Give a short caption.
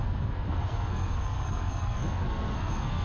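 Steady road noise from a car driving along town streets: low engine and tyre rumble with tyre hiss.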